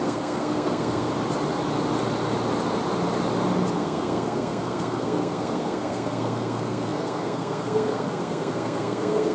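A stationary 1900 series streetcar's rooftop air conditioner and onboard equipment running with a steady hum.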